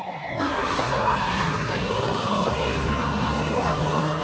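A siren's falling wail breaks off about half a second in. Steady, loud vehicle noise with a constant low hum follows.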